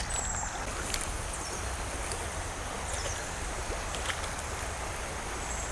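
Wind buffeting the microphone as a steady low rumble, over an even hiss of light rain on the creek, with a few faint clicks and high chirps.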